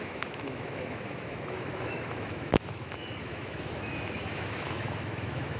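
Fast-flowing floodwater rushing steadily past the bank. A few light clicks come near the start, and one sharp click, the loudest sound, about two and a half seconds in.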